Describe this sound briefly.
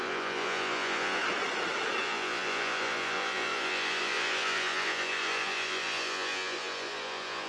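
A train passing on the railway line, its wheels clattering over the rails.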